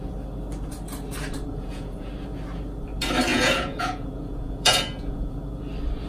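Cookware and utensils handled in a kitchen: a brief scrape about three seconds in and a sharp clack about five seconds in, with soft clicks between.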